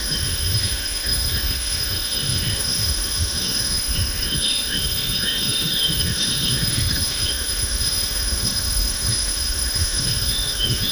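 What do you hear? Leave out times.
Steady low rumbling noise from an outdoor webcam microphone, with faint scattered bird chirps and calls over it and a thin steady high whine.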